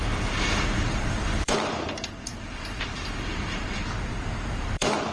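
Two shots from a Beretta 9 mm pistol, about three and a half seconds apart, over a steady background hiss.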